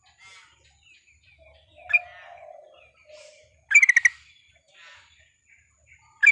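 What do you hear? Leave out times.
Female yellow-vented bulbul (trucukan) calling.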